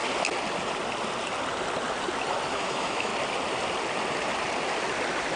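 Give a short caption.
Spillway water rushing steadily over rocks.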